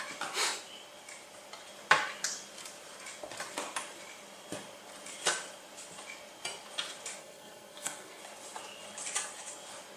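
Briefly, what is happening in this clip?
Aluminium bottom cover of an Asus UX32VD laptop being prised off by hand: scattered sharp clicks and snaps as its edge clips let go, with light knocks of the metal panel. About ten clicks at uneven gaps.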